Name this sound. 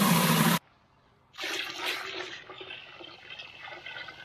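pouring water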